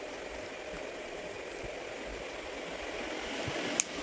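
Steady background noise, with a single light click at the very end as a fingernail prises at the edge of a Samsung Galaxy J2's snap-fit plastic back cover.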